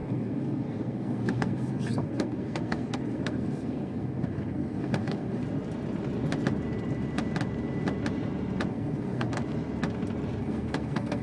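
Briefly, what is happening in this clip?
1989 Ford F-350 brush truck heard from inside the cab while driving slowly in four-wheel drive: steady engine drone, with many small clicks and rattles throughout.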